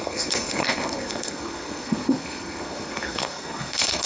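Scattered light clicks, taps and rustles of a cat pawing and shifting against a laser printer's paper tray and the paper in it. There is about one every second, with a quick cluster near the end. The printer itself is not running.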